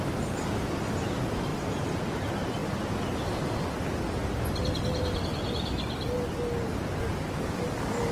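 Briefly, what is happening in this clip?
Wild songbirds singing over a steady rushing background.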